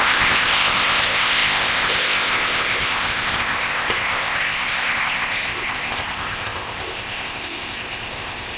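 HO scale model freight cars rolling past close by, their metal wheels on the rails making a steady rushing hiss that eases a little over the last few seconds.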